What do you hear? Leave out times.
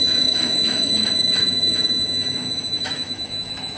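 Funicular winding machinery running: electric motor, David Brown Radicon gearbox and sheave wheel, with a steady high whine.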